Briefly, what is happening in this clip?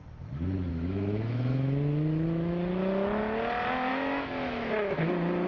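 12-valve VR6 engine accelerating hard through the gears.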